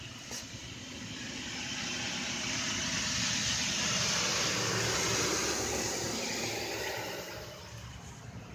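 A car passing by, its tyre and road noise swelling over several seconds, loudest around the middle, then fading away.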